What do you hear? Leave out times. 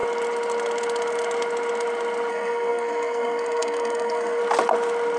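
A few sharp clicks of wooden chopsticks against a glass plate.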